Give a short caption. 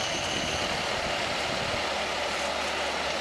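Bobcat S300 skid-steer loader's diesel engine running steadily as the machine drives up aluminium loading ramps onto a truck bed and back. It is a continuous engine drone with a steady high whine over it.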